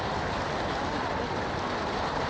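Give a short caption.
Steady rushing of the flooded Seine swirling around a stone bridge pier, mixed with wind buffeting the microphone.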